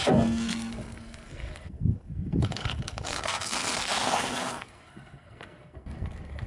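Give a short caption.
Car tyre rolling over dry pasta shells and crushing them with a dense crackling crunch, in two stretches.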